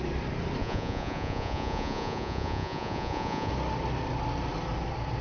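Go-kart engine running with a steady, continuous drone.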